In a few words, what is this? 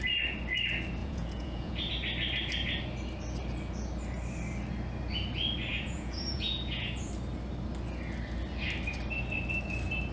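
bird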